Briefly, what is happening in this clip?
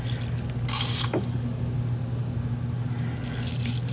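Kosher salt sprinkled by hand over oiled asparagus in a ceramic baking dish: a faint patter of falling grains with a few light clicks, over a steady low hum.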